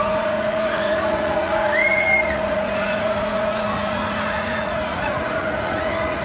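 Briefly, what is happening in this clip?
Thrill-ride machinery running with a steady two-note hum, and many riders screaming and shouting over it.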